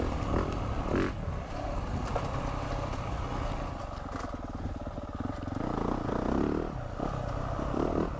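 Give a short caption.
2023 Yamaha YZ450F's single-cylinder four-stroke engine running as the bike is ridden along a dirt woods trail. It is on a retarded-ignition map that slows its revving to a 350-like feel. A few sharp knocks come through over the engine noise.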